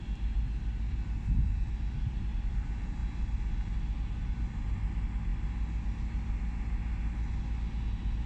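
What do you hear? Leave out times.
Steady drone of a Great Western Railway Intercity Express Train (Class 800/802) standing at the platform with its underfloor diesel engines running.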